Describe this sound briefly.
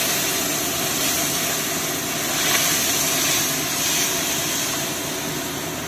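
Pot of sambar simmering on a gas stove with a steady hiss.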